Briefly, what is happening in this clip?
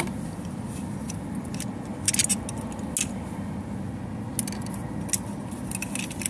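Clear plastic toy packaging and its cardboard box being handled and opened: crinkling and rustling with scattered sharp clicks and snaps.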